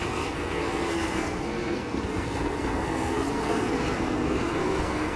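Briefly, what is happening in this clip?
Pack of 410 sprint cars' V8 engines running laps on a dirt oval, a continuous loud engine howl whose pitch keeps rising and falling as the cars accelerate and lift around the track.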